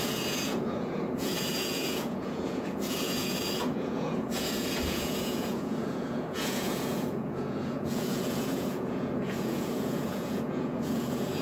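A man taking sharp, hissing breaths in short bursts, roughly one a second, as he readies himself for a very heavy lift; the breaths grow weaker in the second half.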